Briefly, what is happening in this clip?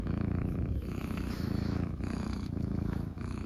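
Ginger munchkin cat purring steadily close up while being stroked.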